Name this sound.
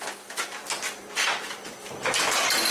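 garage door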